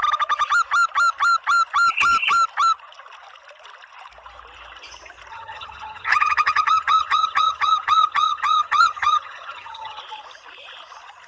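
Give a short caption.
Female zebra dove (perkutut) calling.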